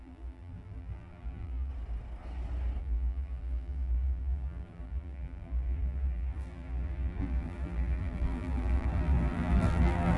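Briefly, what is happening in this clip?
Class 57 diesel locomotive approaching and passing close by.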